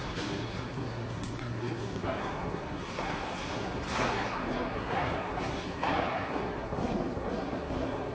Bundesbank, Leibnizstr. - Eingangshalle, Treppe, Schritte
04.12.2008 11:45: Eingangshalle, Treppe, Schritte / entry hall, stairway, footsteps